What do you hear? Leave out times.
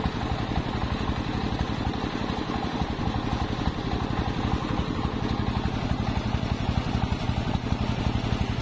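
Single-cylinder stationary diesel engine running steadily, belt-driving an 85 cm circular saw blade that is ripping sengon wood boards.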